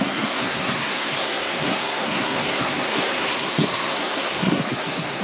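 Steady rushing roar of a tall waterfall plunging into its plunge pool. A few brief low gusts of wind on the microphone come through near the end.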